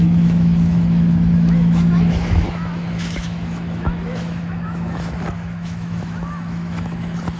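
Children's voices and calls from a game in an open field, faint and at a distance, over a steady low hum that drops in level about two and a half seconds in.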